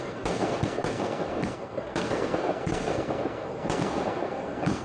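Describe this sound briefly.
Dark Gold Box consumer fireworks cake firing shot after shot.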